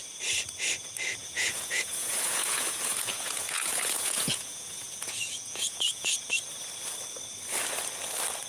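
Crickets and other night insects trilling steadily in high, thin tones, with footsteps and rustling through grass and undergrowth, loudest about four seconds in and again about six seconds in.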